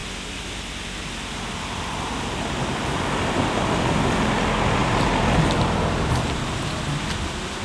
Lazaretto, italian-slowenian border - wind in trees, afternoon ambience
afternoon at the border between Slovenia and Italy, near Lazaretto. Not much happens.
(SD702, Audio Technica BP4025)
6 September 2013, ~14:00